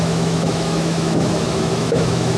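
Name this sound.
footsteps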